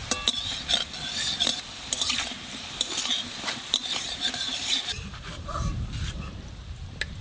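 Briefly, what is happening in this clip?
Potato chunks sizzling as they fry in mustard oil in a steel wok, with a metal spatula scraping and clinking against the pan as they are stirred and lifted out.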